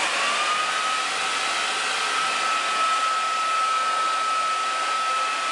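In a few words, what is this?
leaf blower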